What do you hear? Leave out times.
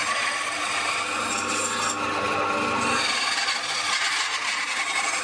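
Bandsaw running steadily as its blade cuts a kerf down a wooden tenon, the slot for a wedge, with a steady motor hum under the cutting noise.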